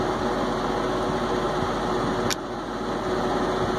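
Steady mechanical hum with a faint constant tone, and one sharp click about two and a half seconds in.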